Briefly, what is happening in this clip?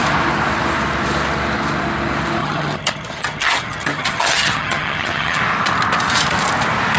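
Shovels scraping and chopping into dirt and gravel fill, with many irregular sharp knocks as the fill, mixed with bagged concrete, is packed tight around a wooden post. A steady mechanical hum runs underneath.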